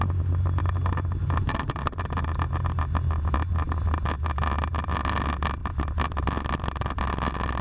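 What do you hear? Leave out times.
Cockpit noise of an RAF Eurofighter Typhoon rolling down the runway after landing: a steady low rumble from the twin jet engines and airframe.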